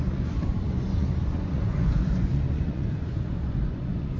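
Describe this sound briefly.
Steady low rumble of a moving car heard from inside its cabin, with the engine and road noise running evenly.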